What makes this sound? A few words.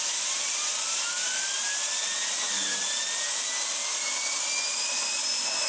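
bearing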